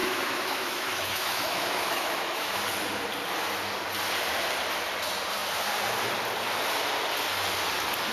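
Steady rush of churning water in an indoor pool, starting suddenly and holding even throughout.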